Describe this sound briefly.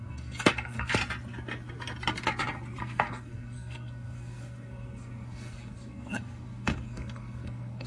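Workbench handling noises: a few sharp clicks and clinks as small objects are picked up and set down, over a steady low hum.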